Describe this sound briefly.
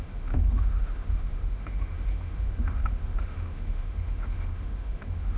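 Kayak paddle strokes in calm river water, with the blades dipping in on alternating sides and small splashes and drips between strokes. A low rumble runs underneath.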